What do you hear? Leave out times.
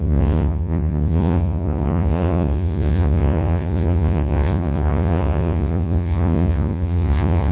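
Freight cars rolling directly over a microphone between the rails: a loud, steady rumble of steel wheels on rail with a repeating clatter as the wheelsets pass, and wind from the passing cars buffeting the microphone.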